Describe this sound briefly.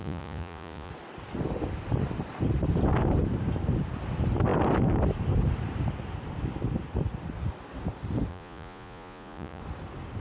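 Strong gusty wind buffeting a microphone in a furry windscreen.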